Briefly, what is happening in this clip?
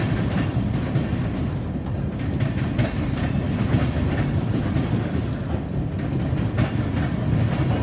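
Freight train of open-top gondolas and covered hoppers rolling past close by: a steady rumble of steel wheels on rail, with frequent clacks as wheels pass over rail joints.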